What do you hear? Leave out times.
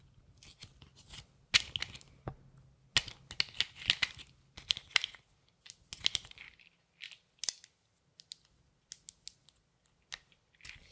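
Plastic bead box handled with scattered clicks and taps.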